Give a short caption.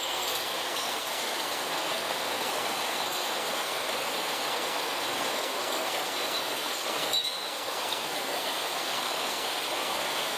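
Heavy rain falling steadily on a yard and street, a constant even hiss, with a few brief faint high tinkling notes.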